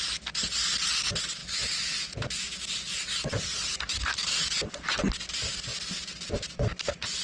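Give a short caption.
Aerosol can of spray-on truck bed liner hissing as it is sprayed, in long bursts broken by short gaps and clicks.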